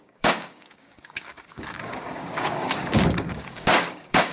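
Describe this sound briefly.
Pistol shots fired at close range during an IPSC handgun stage.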